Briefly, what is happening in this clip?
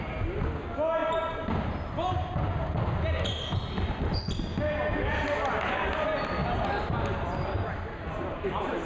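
Dodgeballs being thrown and hitting and bouncing on the wooden floor of a large sports hall, with players shouting and calling throughout.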